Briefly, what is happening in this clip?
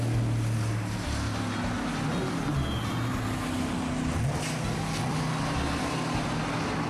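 Racing car engines running hard at speed.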